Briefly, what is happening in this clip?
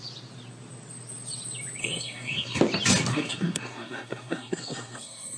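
Small birds chirping in short, falling chirps over a steady low hum.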